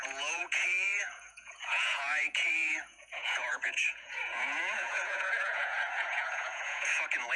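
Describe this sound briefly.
A man's voice rapping a cappella, played back from a battle-rap recording; it sounds thin, with almost no bass.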